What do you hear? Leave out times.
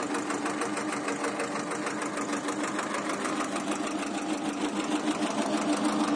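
Farm tractor's diesel engine running steadily under load while pulling a row-crop cultivator, with a fast, even clatter.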